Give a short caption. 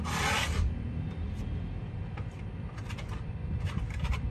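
Hand trowel scraping and rubbing over a plastered wall.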